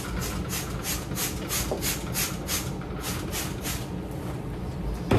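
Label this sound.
cloth wiping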